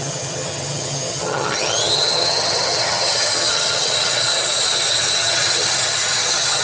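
Mafell plunge-cut track saw starting up with a quickly rising whine about one and a half seconds in, then running at steady speed and winding down near the end. Under it runs the steady hum of the connected dust extractor, which also holds the guide rail down by suction.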